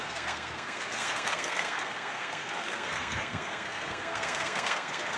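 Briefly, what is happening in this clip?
Heavy rain pouring steadily, a dense, even hiss.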